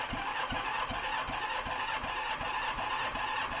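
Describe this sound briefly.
Honda CB550 four-cylinder engine cranked over on its electric starter for a compression test, a steady whirring with a rapid regular pulse from the compression strokes.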